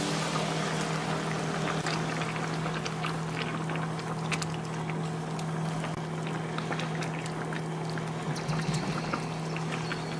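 Tomato-based escabeche sauce simmering in a nonstick frying pan: steady bubbling with many small pops, over a steady low hum.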